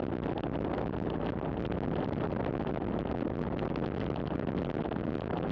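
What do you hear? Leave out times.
Steady rush of wind buffeting the microphone of a bicycle-mounted camera on a fast road descent at about 38 km/h.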